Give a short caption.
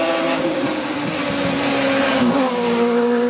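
Race-tuned sports-prototype engines at full throttle on a hill climb: the pitch climbs through each gear and drops sharply on the shifts. One car passes close by with a quick falling pitch.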